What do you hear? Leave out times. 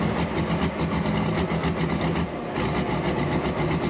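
Pro stock pulling tractor's diesel engine running steadily near idle, with a few brief dips in its note.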